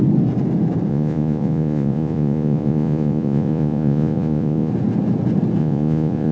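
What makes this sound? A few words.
airliner cabin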